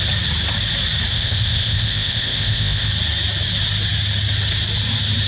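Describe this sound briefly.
Steady, high-pitched drone of a chorus of tropical forest insects.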